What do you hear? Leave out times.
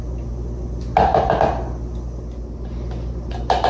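A spatula knocking against a plastic Nutribullet blender cup while scraping thick pesto out of it.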